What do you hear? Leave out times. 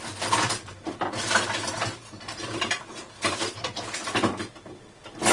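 Rummaging among kitchen utensils and dishes: bursts of clattering and rattling, with single sharp knocks scattered through it.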